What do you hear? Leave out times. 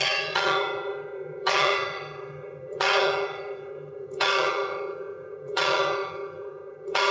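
Church bell tolled by a rope pulled on its clapper.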